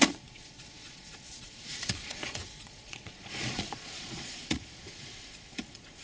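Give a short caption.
Small clicks and rustling of hands and a tool working at the shift knob's base to pull out its thin retaining pin.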